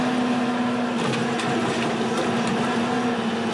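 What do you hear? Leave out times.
Railroad tie extractor's engine and hydraulics running with a steady drone.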